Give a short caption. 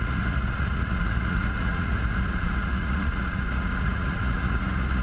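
Helicycle kit helicopter's Solar T62 turbine engine and rotor in cruise flight, heard from the cockpit: a steady high turbine whine over a dense low rotor rumble that holds unchanged.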